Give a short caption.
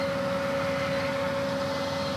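John Deere 6150M tractor running steadily under load while pulling a three-point sprayer: an even engine drone with a steady high whine over it.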